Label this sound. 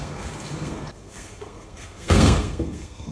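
kick impact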